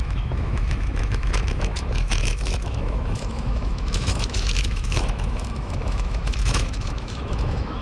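Steady low rumble of wind on the microphone and road-bike tyres rolling on tarmac while riding in a group, with a scatter of light clicks and rattles in the middle.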